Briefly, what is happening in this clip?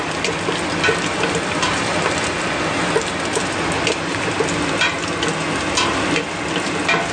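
Garlic sizzling as it sautés in a little cooking oil.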